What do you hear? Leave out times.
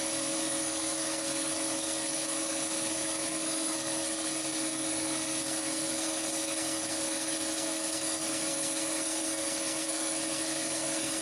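Chinese mini lathe running at a steady speed with a constant hum and a high whine, while a small solid-carbide boring bar takes a cut inside a bore in 316 stainless steel.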